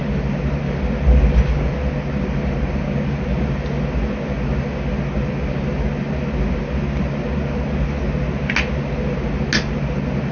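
A man drinking quietly from a plastic shaker bottle over a steady low room hum, with a soft bump about one and a half seconds in. Two sharp clicks come near the end, the second the louder.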